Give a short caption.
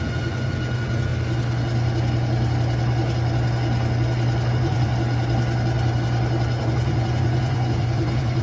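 Whirlpool top-load washer with an old-style agitator running with a steady motor hum and a grinding noise, which the owner suspects comes from the pump.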